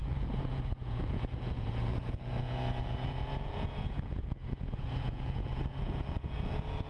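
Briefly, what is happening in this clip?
Sport motorcycle engine under way.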